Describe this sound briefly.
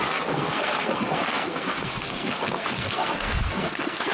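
Wading footsteps splashing through shallow creek water and onto the dirt bank.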